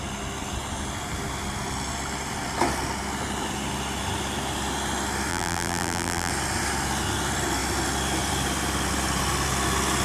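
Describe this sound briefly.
Kubota M6040SU tractor's four-cylinder diesel engine running steadily under load while tilling a flooded rice paddy.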